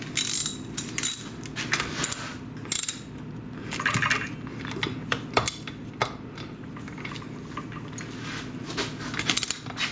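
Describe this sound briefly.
Irregular clicks, taps and rattles of hand tools and metal and plastic parts as a Stihl MS462 chainsaw is taken apart, with a wrench working on its fasteners.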